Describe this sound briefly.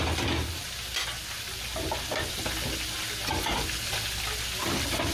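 Breaded chicken frying in hot oil in a cast iron skillet.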